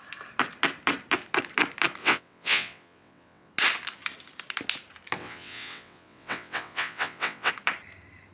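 Hammerstone striking a basalt axe-head blank, knocking flakes off it: sharp, clinking stone-on-stone taps in four quick runs of several blows each, with short pauses between runs.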